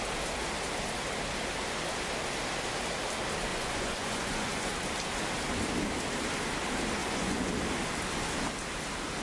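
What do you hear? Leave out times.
Heavy rain falling steadily in a thunderstorm.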